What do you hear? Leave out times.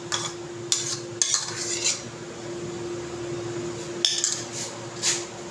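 Metal spoon clinking and tapping against a glass in two runs of quick clinks.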